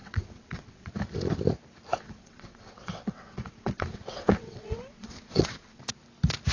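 A Boston terrier scrabbling under a bed after a ball: scattered soft taps and scuffs of paws and ball on a rag rug, irregular and brief, with a short denser scuffle about one and a half seconds in.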